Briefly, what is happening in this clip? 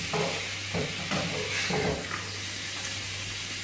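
Chopped vegetables sizzling as they stir-fry in a pan on a gas stove, with a metal spatula scraping and knocking against the pan every so often.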